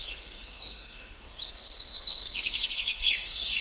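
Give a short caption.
Birds chirping and trilling with rapid, high-pitched calls over outdoor ambience.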